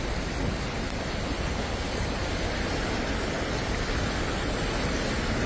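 Steady rushing water noise of rain and floodwater as cars drive slowly through a flooded street, pushing wakes.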